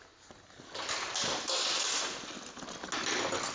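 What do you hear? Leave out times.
Hand tools clattering onto a diamond-plate steel table as a tool bag is turned over and shaken out, in a string of separate metallic clatters with the bag's fabric rustling in between.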